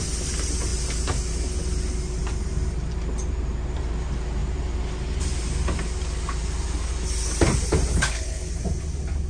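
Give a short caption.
Bus in motion, heard from inside: a steady low rumble of engine and road, with frequent rattles and knocks from the bodywork and two spells of high hiss.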